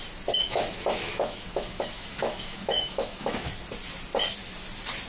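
Marker pen writing on a whiteboard: a faint run of short strokes, about three a second, as figures and brackets are written out.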